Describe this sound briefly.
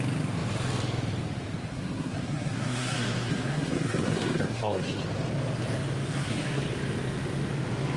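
Steady drone of motorbike and scooter traffic going by along a street.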